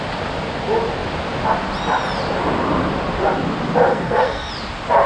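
A dog barking, several short barks from about half a second in until near the end, over a steady rush of wind or road noise. High, arching chirps come three times.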